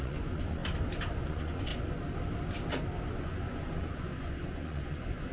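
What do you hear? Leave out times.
Daegu Line 3 monorail train running.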